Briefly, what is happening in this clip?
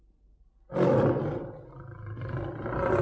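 A big cat roaring.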